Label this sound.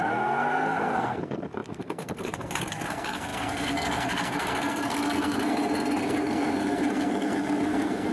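car engine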